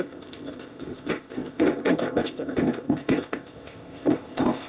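Wire whisk beating stiff cream cheese in a glass bowl: quick, uneven clicks and scrapes of the metal whisk against the glass, with a short pause near the end.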